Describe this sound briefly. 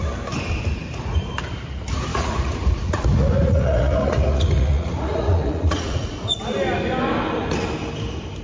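Badminton rackets striking a shuttlecock again and again during rallies: sharp, irregular hits that echo in a large sports hall, with players' voices in between.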